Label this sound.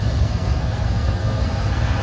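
train, siren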